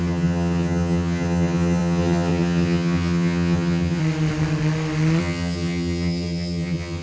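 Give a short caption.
DJI F450 quadcopter's motors and propellers, heard from a camera mounted on the drone.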